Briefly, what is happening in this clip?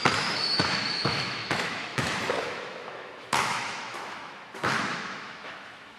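Basketball thudding on a hardwood gym floor and off the rim during a shooting drill.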